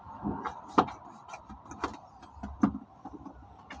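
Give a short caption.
Clear plastic sheeting crinkling and crackling in irregular sharp clicks as it is handled.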